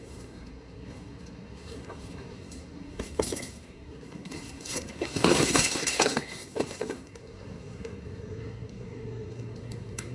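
Tricycle parts being handled while unboxing: a steel frame tube and a plastic basket clink and knock, with rustling packaging. The clatter is loudest from about four and a half to seven and a half seconds in, over a steady low hum.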